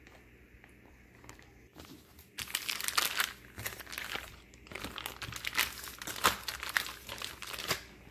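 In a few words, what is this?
plastic bag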